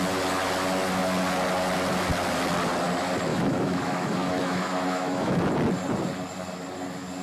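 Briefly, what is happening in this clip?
Pilatus PC-6 Porter's propeller and turbine engine running loud and steady with a deep droning hum, the propeller in reverse pitch to push the aircraft backwards.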